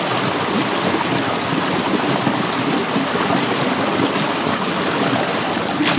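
Creek water flowing steadily over rocks, a constant rushing babble, with a single brief click near the end.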